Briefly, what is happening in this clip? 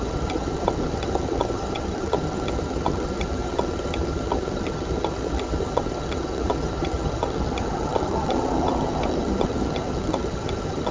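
Steady, evenly spaced ticking inside a stopped car, over a constant electrical hum.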